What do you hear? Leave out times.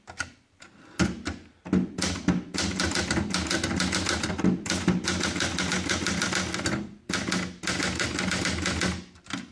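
Scheidegger manual portable typewriter: a few clicks as a sheet of paper is fed in around the platen.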